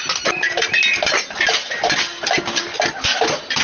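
Metal pot lids being banged as noisemakers: a fast, irregular metallic clanging of many ringing strikes.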